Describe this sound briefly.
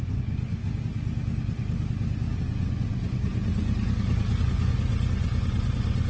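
Yamaha R1 sport bike's crossplane inline-four engine idling steadily on fresh oil, just after an oil and filter change.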